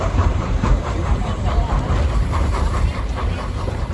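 Steady low rumble of La Trochita, the 100-year-old narrow-gauge steam train, running along its track, with passengers' voices faint in the background.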